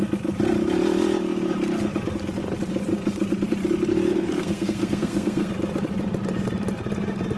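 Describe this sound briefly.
Dirt bike engine running at low, slightly varying revs while picking through a narrow overgrown trail.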